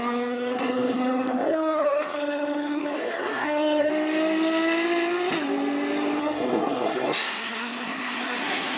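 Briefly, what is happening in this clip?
Racing car engines at high revs in three cut-together clips, the pitch climbing and falling with gear changes.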